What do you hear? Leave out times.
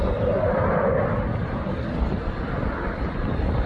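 Mitsubishi F-2 fighter jet flying overhead.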